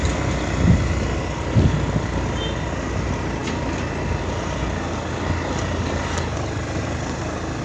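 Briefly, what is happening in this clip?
Steady engine and road noise of a moving vehicle, heard from on board as it travels along rural roads and lanes.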